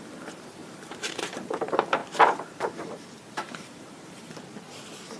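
Pages of a picture book being turned and handled: a run of soft paper rustles and light taps lasting about two seconds, loudest in the middle, then a little faint rustling near the end.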